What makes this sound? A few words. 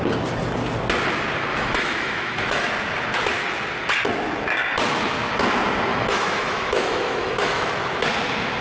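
armoured car window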